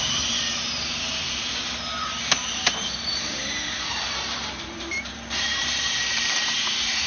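Plastic compactor mechanism of a Bruder toy rear-loader garbage truck being cranked by its side knob: a steady rough grinding noise with two sharp clicks about two and two and a half seconds in, and a brief lull about four and a half seconds in.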